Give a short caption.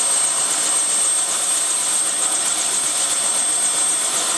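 Light turbine helicopter with a two-bladed main rotor running on the ground, rotor turning: a steady high turbine whine over the constant rush of the rotor.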